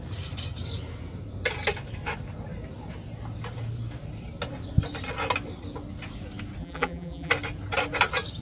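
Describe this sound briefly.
Steel wire rod clinking and scraping against a steel bending bar as rebar stirrups are bent by hand: scattered metallic clinks and short scraping rasps, a few of them louder.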